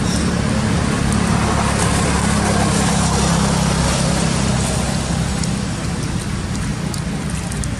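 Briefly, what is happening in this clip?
Road traffic.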